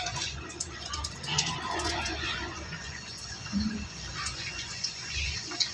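Potato-stuffed wheat-dough patties deep-frying in hot oil in an iron kadhai: a steady bubbling sizzle with many small, sharp crackles and pops.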